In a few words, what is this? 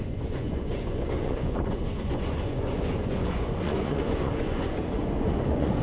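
train horn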